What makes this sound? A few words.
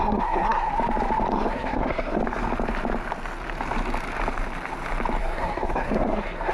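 footsteps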